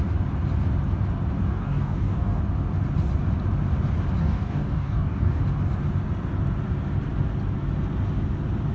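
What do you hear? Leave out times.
Jaguar XJS cruising at steady highway speed, heard from inside the cabin: a constant low engine drone over road noise, with no change in pitch.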